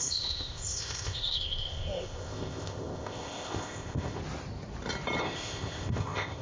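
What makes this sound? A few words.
bird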